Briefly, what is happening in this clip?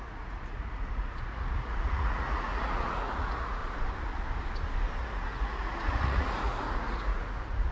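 Street traffic: cars driving past on a city road one after another, each a swell of tyre and engine noise that rises and fades, about four in all, over a steady low rumble.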